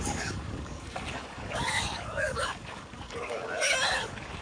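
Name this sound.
pig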